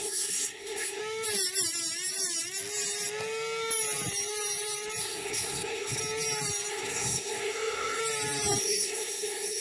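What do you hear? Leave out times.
Dremel rotary tool with a cut-off wheel running with a steady whine whose pitch wavers as the wheel bites, with repeated hissing bursts of grinding as it cuts into a small copper piece held in pliers. The footage is sped up, so the motor sounds faster than its actual low setting.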